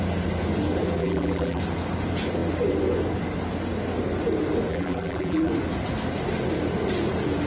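Caged domestic pigeons cooing, repeated low coos one after another, over a steady low hum.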